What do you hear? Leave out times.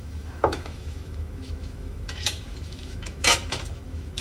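A few light clinks and knocks of a drinking glass and a glass bottle being handled at a table.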